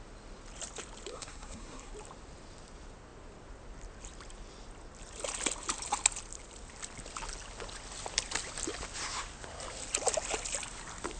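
Wind rumbling on the microphone, and from about halfway a hooked trout splashing at the water's surface as it is played, among scattered clicks and rustles of handled gear.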